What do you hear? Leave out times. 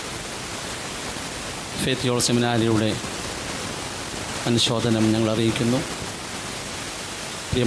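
A man speaking into a handheld microphone in three short phrases with pauses between them, and a steady hiss underneath throughout.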